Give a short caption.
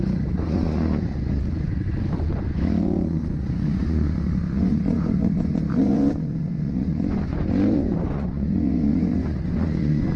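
Dirt bike engine running under load on a rough trail, heard from a helmet-mounted camera, its pitch rising and falling as the throttle is worked, with a few short knocks from the bike over the rocky ground.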